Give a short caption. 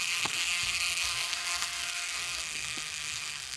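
LEGO 47154 9V geared motor running with an M motor pinion fitted, a steady high whine with gear noise. It is a little noisy, which is put down to minor damage done to the pinion when it was pulled.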